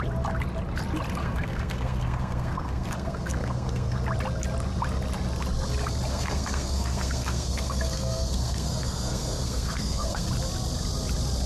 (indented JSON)
{
  "title": "冬山河青龍岸, Yilan County - River Sound",
  "date": "2014-07-29 10:20:00",
  "description": "River Sound, Traffic Sound, Opposite the tourist area of sound, Birdsong sound, Cicadas sound, Hot weather\nZoom H6 MS+ Rode NT4",
  "latitude": "24.67",
  "longitude": "121.81",
  "timezone": "Asia/Taipei"
}